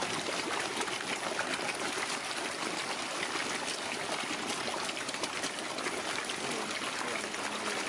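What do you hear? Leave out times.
A crowd of koi carp feeding at the pond surface, a steady mass of small splashes and slurps as they thrash and gulp at the water.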